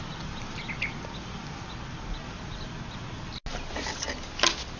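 A metal spoon scraping and clinking against a clay cooking pot as food is ladled out, with one sharp click near the end, over a steady low rumble of outdoor background noise.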